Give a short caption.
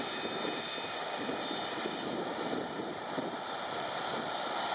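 Boeing 757 jet engines running at taxi power as the airliner rolls past close by: a steady rumble with a high whine made of several steady tones.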